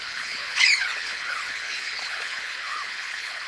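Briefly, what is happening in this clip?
A flock of birds calling, many short scattered honks and chirps over a steady background hiss.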